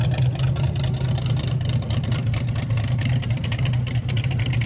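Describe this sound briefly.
V8 engine of a 1931 Ford coupe hot rod running at a steady idle through short open exhaust headers, loud with rapid, even exhaust pulses.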